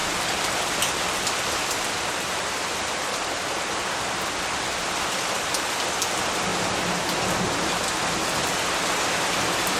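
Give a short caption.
Steady rain falling on a surface.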